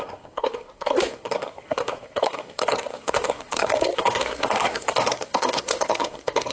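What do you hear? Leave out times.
Watermelon being bitten and chewed.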